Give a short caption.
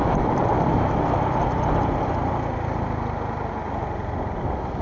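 Motorcycle engine pulling away in traffic and accelerating.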